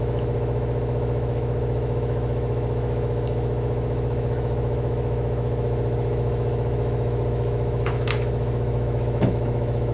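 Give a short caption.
Steady low machine hum throughout, with a few sharp metallic clicks from a handheld router being set for depth by hand.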